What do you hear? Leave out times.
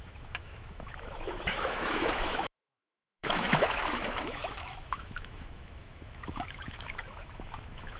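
Creek water splashing and sloshing as an angler wades and reaches into the water, with scattered small clicks and knocks.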